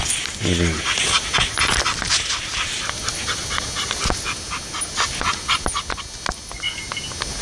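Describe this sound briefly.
Pit bull panting while being handled, with many sharp clicks from its metal chain and collar.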